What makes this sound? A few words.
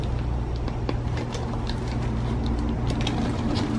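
plastic bag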